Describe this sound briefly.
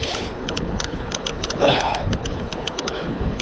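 Steady wind rush on the microphone from a bicycle riding along a road, with motor traffic passing.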